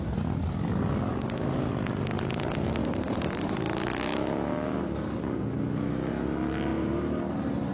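A road vehicle's engine running and revving, its pitch rising and falling, with a quick run of sharp clicks from about a second in to about four seconds in.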